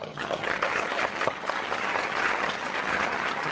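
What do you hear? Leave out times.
A crowd applauding.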